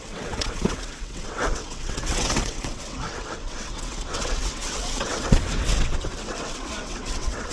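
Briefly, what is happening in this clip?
Electric mountain bike ridden fast over a wet, stony, rutted trail: tyres crunching and rattling on mud and loose stones, with frame and suspension clatter and wind rushing on the microphone.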